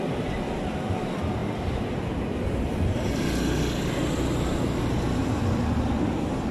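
Street traffic moving slowly. A minivan's engine runs close by in the second half as a steady low hum.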